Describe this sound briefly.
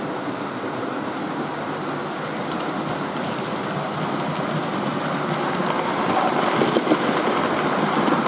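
Hornby OO-gauge model train running on layout track: the steady rumble of its wheels and motor grows louder as a long rake of goods vans rolls past.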